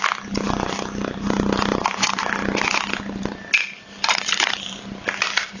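Hard plastic casing of a 14.4V cordless-tool battery pack handled and turned over in the hands: rustling handling noise and a scatter of sharp clicks and knocks, thickest in the second half, over a low steady hum.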